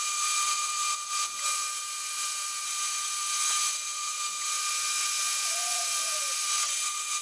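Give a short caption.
Metal lathe boring a bore with a long, skinny boring bar, giving a steady, even-pitched whine with overtones: the thin, far-overhung bar chattering in the cut.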